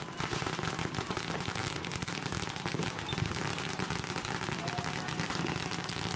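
Many firecrackers going off close by, a dense, unbroken crackle of rapid overlapping cracks, with a brief whistle about four and a half seconds in.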